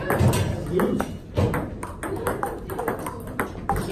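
Table tennis rally: a celluloid ping-pong ball clicking off rubber paddles and bouncing on the table, a quick series of sharp, irregularly spaced hits, some with a brief ringing ping.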